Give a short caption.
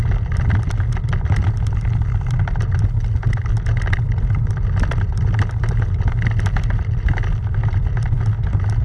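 Bicycle and handlebar-mounted camera rumbling and rattling continuously over cobblestones, a steady low drone full of fine ticks.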